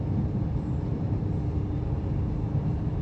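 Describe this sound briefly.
Cabin sound of a DART 8520 class electric multiple-unit train running: a steady rumble of wheels on the rails under a steady hum.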